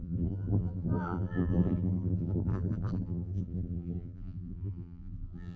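Indistinct voices at an outdoor football match, with a voice rising and falling about half a second in and again near the end. They sit over a dense, uneven low rumble that is loudest in the first half.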